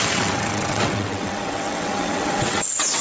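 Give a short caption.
Blow moulding machine making polycarbonate LED bulb shells, running through one moulding cycle.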